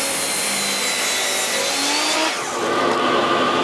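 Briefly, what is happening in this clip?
Miter saw cutting in one pass through a bundle of thick solid black walnut boards taped together.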